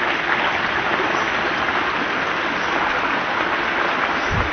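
Steady rush of a flowing stream, with a soft low thump near the end.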